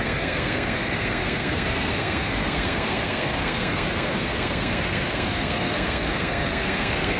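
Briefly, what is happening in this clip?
Muddy floodwater from a stream in spate spilling over a low concrete weir, a steady, even rush of falling and churning water.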